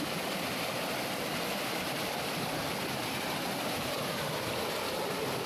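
Shallow mountain river rushing and splashing over a rock ledge in a small cascade: a steady, even noise of flowing water.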